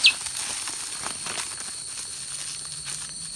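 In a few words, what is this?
bird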